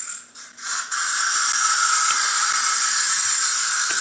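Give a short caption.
Plastic toys and candy wrappers rattling and crinkling as they are handled.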